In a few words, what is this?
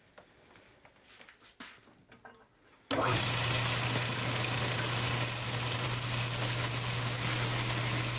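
metal lathe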